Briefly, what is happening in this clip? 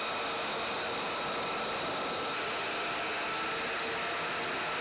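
Steady engine noise with a constant high whine on the flightline while an F-35A is refuelled from a fuel truck.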